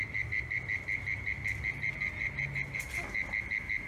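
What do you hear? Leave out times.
An animal calling steadily.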